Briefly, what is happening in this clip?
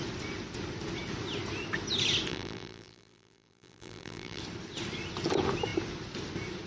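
Runs of quick sharp clicks and knocks from a hand digging tool chopping into wet soil, with birds chirping in the background.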